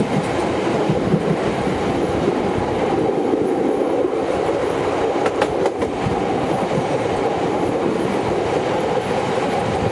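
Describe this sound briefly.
Passenger train running along the track, heard from on board: a steady rumble of wheels on rails with a few sharp clicks as wheels pass over rail joints.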